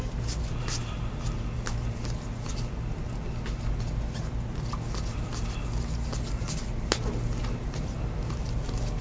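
Baseball trading cards being thumbed and slid from one hand to the other, one after another, giving light scattered clicks and rustles, with one sharper click about seven seconds in. A steady low hum runs underneath.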